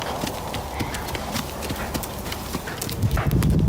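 A pony's hooves clip-clopping on the ground in an irregular run of beats as it is worked on the lunge line. A louder low rumble comes in near the end.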